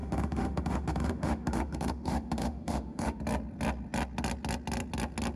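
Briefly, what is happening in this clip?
Mazda 13B two-rotor peripheral-port rotary engine of an open-wheel race car idling with a rapid, lumpy braap.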